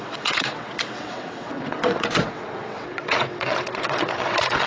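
Hard plastic parts of a Giant Saver Rescue Engine transforming robot toy clicking and snapping as a blue piece is folded and locked onto the robot: a few sharp separate clicks, then a quicker run of clicks and rattling near the end.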